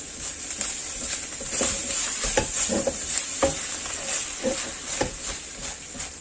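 Minced pork and chopped preserved vegetables sizzling in a nonstick wok under a steady hiss, while a silicone spatula stirs and scrapes them across the pan in repeated strokes, about one or two a second.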